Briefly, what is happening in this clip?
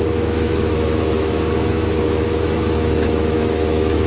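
Outboard motor of a small open fishing boat running steadily under way at speed, a little under three-quarter throttle.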